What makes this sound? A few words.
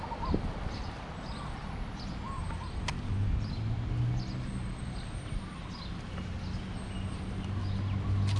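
heavy vehicle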